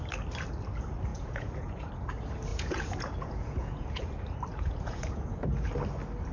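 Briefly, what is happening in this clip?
Kayak paddle dipping into calm river water, with irregular splashes and drips from the blades.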